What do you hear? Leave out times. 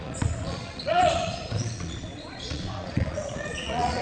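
Basketball game on a hardwood court: a ball bouncing repeatedly on the floor, a few short high sneaker squeaks, and players' and spectators' voices calling out.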